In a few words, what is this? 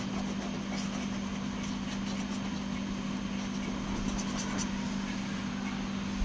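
marker pen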